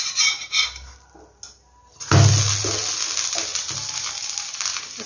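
A metal spatula scrapes under a rice-and-black-gram pancake (kadei pitha) in a kadai, then after a brief near-silent gap a sudden thump as the pancake is turned over, followed by steady sizzling of the frying oil around it.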